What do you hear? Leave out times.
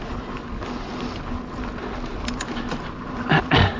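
Mountain bike rolling along a packed-dirt singletrack: steady tyre and drivetrain noise, with a high buzz, like a freewheel hub ticking while coasting, that comes and goes in long stretches.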